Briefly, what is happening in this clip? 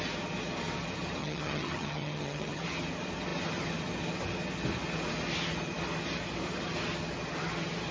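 Industrial machinery running with a steady hum.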